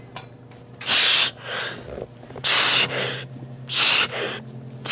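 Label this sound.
breathing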